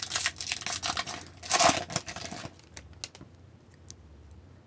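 A foil trading-card pack wrapper crinkling and tearing as it is ripped open, loudest about two seconds in, then a few faint clicks.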